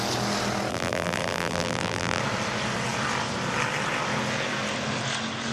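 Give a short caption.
A field of dirt-track stock cars racing at speed, their engines running hard together in a loud, steady drone that swells a little as the pack passes.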